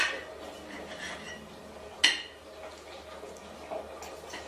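A few sharp clinks and knocks of household objects over a quiet room, the loudest a little over two seconds in.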